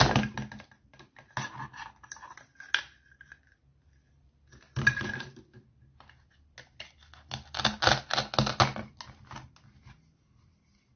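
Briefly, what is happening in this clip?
Hook-and-loop (velcro) fastenings ripping apart as a toy knife separates the halves of plastic toy fruit and vegetables, in several short rasping bursts, with light clicks and clatter of plastic pieces and the plastic knife between them.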